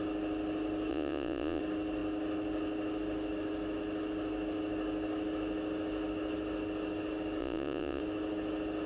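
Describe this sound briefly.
Steady, unchanging mechanical hum with one strong low tone and several fainter higher tones above it.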